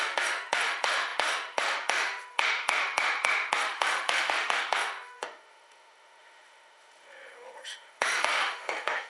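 Hammer striking a metal punch to cut round overshot-card wads out of card stock on a wooden block: fast sharp taps, about three a second, with a slight metallic ring. A pause of a few seconds with light handling noise follows, then a short last run of taps near the end.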